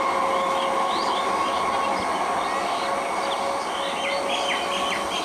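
Indian Railways EMU local train running away, its steady hum and rail noise slowly fading. Birds chirp over it in the second half.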